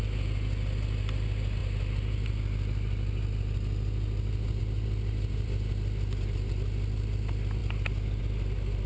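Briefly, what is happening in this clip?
The GM 350 crate V8 in an '82 Chevy S-10 pickup running steadily with a deep low rumble, picked up by a camera mounted on the truck.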